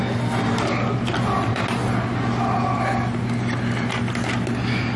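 Scattered light clicks and taps of a plastic activity ball toy being handled, over a steady low hum.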